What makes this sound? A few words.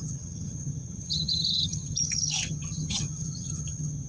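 bird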